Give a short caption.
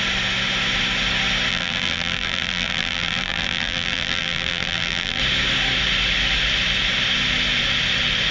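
Snowmobile engine running steadily over a constant loud hiss.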